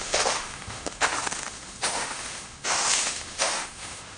Kinsealy, Ireland - A Peu sobre la Neu Gelada
Walking on frozen snow